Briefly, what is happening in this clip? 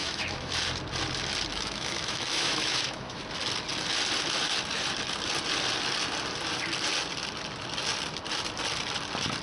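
Fabric pet play tunnel rustling and crinkling in irregular bursts as a dog noses and tugs at it and a cat scrambles through it.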